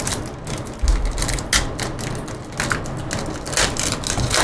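A foil trading-card pack being torn open by hand, its wrapper crinkling in a run of sharp crackles. The loudest crackles come near the middle and twice near the end.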